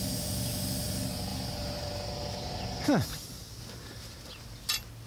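A steady low mechanical hum, with a faint high whine over it, that drops away just after two and a half seconds in. Two sharp clicks follow near the end.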